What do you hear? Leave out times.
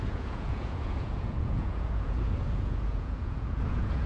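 Wind buffeting the microphone, a steady low rumble that rises and falls, over the wash of open water.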